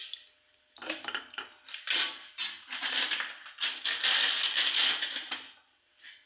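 Rough, rapid scraping and crackling from kitchen handling at the stove, in several loud stretches from about a second in until nearly six seconds.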